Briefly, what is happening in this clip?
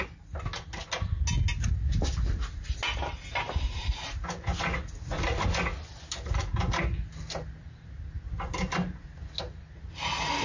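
Irregular metal clanks, clicks and scrapes as a floor jack is worked and a steel jack stand is set and adjusted under a car.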